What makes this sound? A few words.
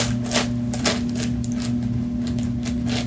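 Rubik's cube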